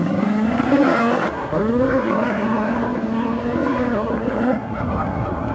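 A car engine revving hard as the car accelerates: the pitch climbs, drops at a gear change after about a second and a half, then climbs again and holds high until it falls away near the end.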